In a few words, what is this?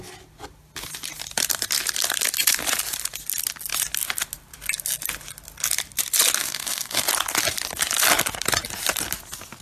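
foil wrapper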